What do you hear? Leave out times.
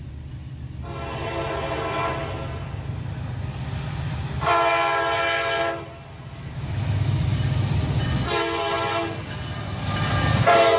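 Diesel freight locomotives sounding their horns in a series of blasts, some long and some short, over the steady low rumble of the engines and the wheels rolling on the rails.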